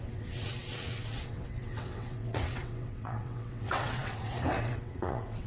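Plastic bottom cover of an Asus VivoBook 15 laptop being pried and flexed by hand, with a few sharp clicks as its snap clips near the hinge resist and do not yet let go.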